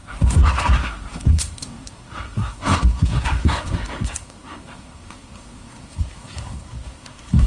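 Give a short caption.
A Belgian Shepherd dog breathing and sniffing at close range in short, irregular bouts, mixed with soft low thumps and rustles.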